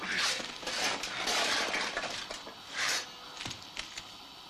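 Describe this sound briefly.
A series of sudden crashes and clatters, like things breaking.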